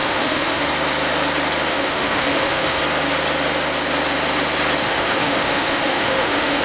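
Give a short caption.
Wood-Mizer portable bandsaw sawmill running steadily, its engine and band blade holding an even pitch.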